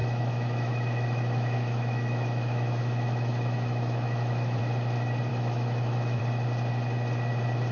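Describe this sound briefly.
Metal lathe running steadily with a cutting tool taking a chamfer cut on a rifle barrel's muzzle, throwing off curling metal chips. A steady motor hum with a faint high whine runs over it.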